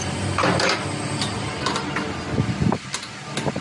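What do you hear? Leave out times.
Hand tools and steel parts clinking and clanking against metal while a lathe chuck and a vise are worked, over a steady mechanical hum.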